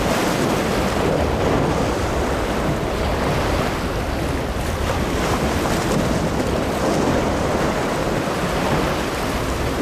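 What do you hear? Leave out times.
Rushing, splashing water from a motor yacht's hull and wake cutting through choppy inlet waves, with wind noise on the microphone; the sound swells and eases as the waves break.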